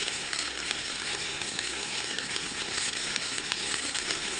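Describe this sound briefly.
Stick (MMA) welding arc from a 2.6 mm LB52U electrode at about 60 amps, crackling and sizzling steadily as the weld is laid.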